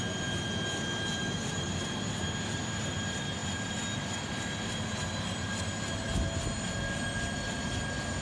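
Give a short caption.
Bell AH-1J Cobra's turboshaft engine starting up.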